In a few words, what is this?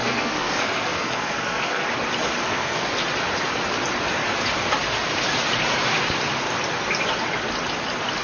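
rain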